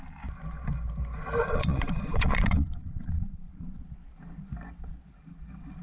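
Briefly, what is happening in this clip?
Rustling, bumping and handling noise from a body-worn camera held against tall marsh grass. It is uneven.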